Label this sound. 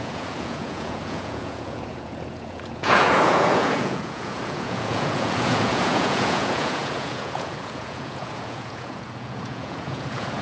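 whale blow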